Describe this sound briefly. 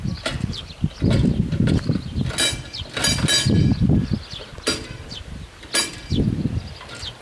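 Level-crossing warning bell ringing in irregular clusters of short metallic strikes, warning that the barriers are about to come down.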